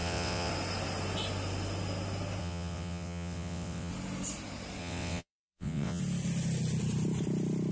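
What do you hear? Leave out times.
Diesel engine of a loaded Hino truck labouring up a steep hill with a steady low drone.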